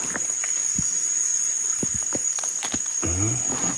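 Crickets or other night insects keep up one steady, high-pitched drone. A few light clicks and knocks sound over it.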